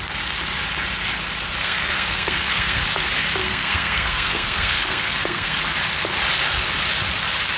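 Chopped ginger and garlic sizzling in hot oil with sliced onions in a large wok, stirred with a wooden spatula that gives a few light taps and scrapes against the pan. The sizzle grows a little fuller about two seconds in and then holds steady.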